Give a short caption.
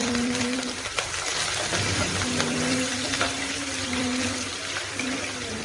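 Vegetable pieces sizzling loudly in hot oil in a non-stick kadai as a steel spatula stirs them. The sizzle starts suddenly.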